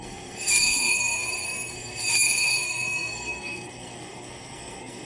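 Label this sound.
bell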